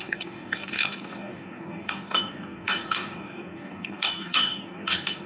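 A metal spoon stirring cornflour into water in a cut-glass bowl, clinking sharply against the glass about a dozen times at uneven intervals, with water being poured in at the start.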